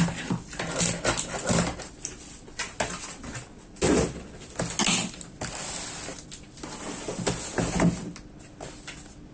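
Hands handling a cardboard box on a desk: irregular scrapes, taps and knocks as it is pushed and turned, with the loudest knocks about four and five seconds in and again near eight seconds.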